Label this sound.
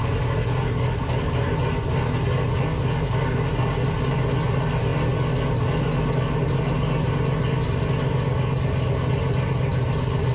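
car engine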